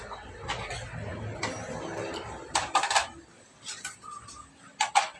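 Dishes clinking against each other as they are washed by hand: a few sharp clinks a second or two apart, the loudest near the end, with softer handling sounds between.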